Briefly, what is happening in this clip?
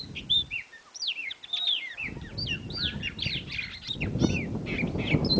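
Several birds chirping in a busy chorus of short, quick high notes.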